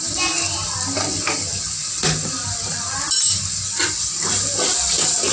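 A metal spoon stirring and scraping spice masala around a metal kadai, with a steady soft sizzle of the onion-tomato base frying. There are several sharp scrapes of the spoon against the pan, the loudest about three seconds in.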